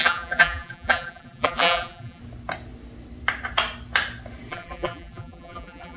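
Light, irregular metal clicks and taps of a 4 mm Allen key working in a motorcycle side-cover screw as it is loosened, the loudest a sharp click about two seconds in.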